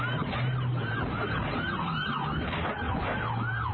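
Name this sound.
police siren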